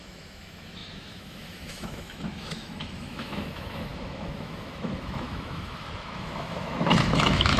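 An SUV driving across the timber plank deck of a covered bridge. The tyres rumble and the boards clatter, growing steadily louder as it comes through, and are loudest near the end as it rolls off the bridge.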